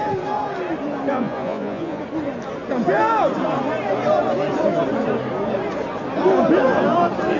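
Arena crowd chatter: many voices talking and calling out at once, swelling briefly about two and a half seconds in and again near the end.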